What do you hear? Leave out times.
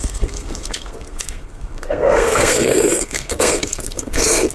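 Close-up eating sounds of raw shrimp in spicy marinade: shells cracking and crackling as gloved hands peel them, with biting and chewing of the raw shrimp. Dense small clicks run throughout, with a few louder, longer stretches of noise.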